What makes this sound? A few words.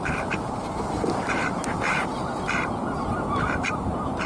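mallard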